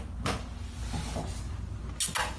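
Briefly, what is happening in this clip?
A few sharp knocks and clicks over faint room noise.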